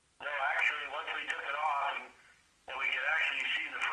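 Speech only: a man talking over a telephone line, his voice thin and cut off at the top and bottom as phone audio is. He starts about half a second in and talks in two stretches with a short pause between.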